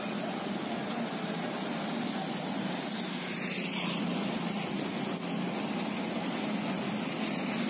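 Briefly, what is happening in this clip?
Auto rickshaw engine running steadily at idle.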